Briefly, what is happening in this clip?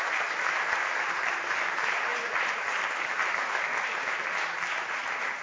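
Audience applauding.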